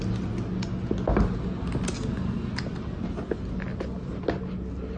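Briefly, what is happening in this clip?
A vehicle horn honks.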